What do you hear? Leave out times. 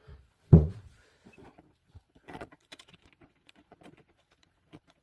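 Handling noise of a 3D printer's touchscreen and its metal mounting bracket being fitted to the side of the printer's aluminium frame: scattered clicks, taps and rattles.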